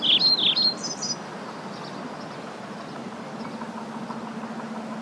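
Soundtrack of a birds-in-flight stock clip: a few short, falling bird chirps in the first second or so, then a steady rushing noise with a faint low hum.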